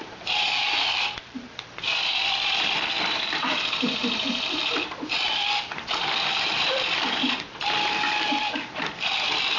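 Tiny motor of a remote-controlled skitterbot toy whirring as it is driven across the floor, starting and stopping in bursts of about one to three seconds, five times over.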